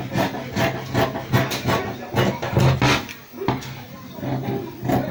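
Fabric scissors cutting through cotton fabric: repeated irregular snips with the blades rubbing the table as they close, the loudest about two and a half seconds in, over a steady low hum.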